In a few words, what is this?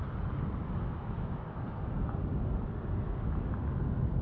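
jet airliner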